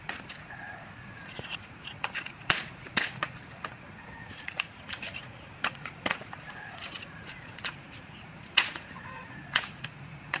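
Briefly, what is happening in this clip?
Machete chopping dry firewood.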